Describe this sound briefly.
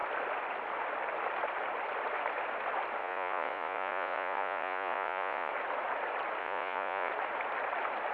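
Shallow stream running steadily over rocks: an even, unbroken rush of water.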